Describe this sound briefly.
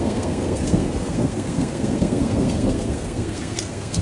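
Steady rain with rolling thunder rumbling low underneath, and scattered raindrop ticks on top.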